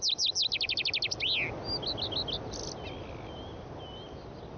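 A songbird sings a fast run of high notes that ends in a downward slur, followed by a few short chirps and faint whistled notes over a soft woodland background.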